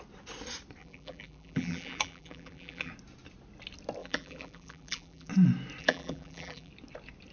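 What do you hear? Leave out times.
Close-miked wet chewing and lip-smacking of a man eating tender pot roast, coming in irregular bursts of clicks and squelches.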